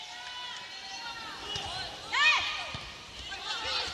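Indoor volleyball court sound: sneakers squeaking on the court floor in short chirps, the loudest about two and a half seconds in, with a few dull knocks of ball contact over a low arena murmur.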